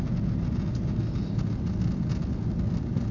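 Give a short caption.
Jet airliner cabin noise in flight: a steady, loud low rumble of the engines and airflow heard from inside the passenger cabin.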